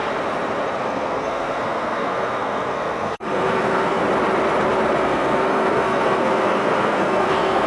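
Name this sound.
locomotive engine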